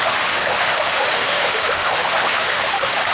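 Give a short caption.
Shallow woodland creek running: a steady, even babble of flowing water.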